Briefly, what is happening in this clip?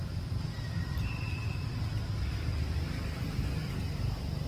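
Steady low outdoor rumble with a constant high hiss over it and a few faint, short high-pitched tones.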